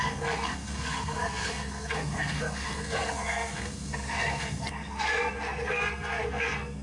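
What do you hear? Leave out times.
Wire whisk stirring a thin liquid mixture in a nonstick frying pan: rapid, repeated strokes of the wires scraping the pan and swishing the liquid, with a couple of short pauses.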